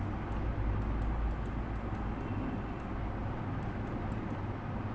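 Steady low rumble and hum of background noise, with faint scattered light ticks.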